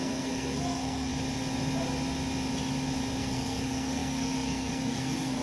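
A steady machine drone with a constant low hum that does not change.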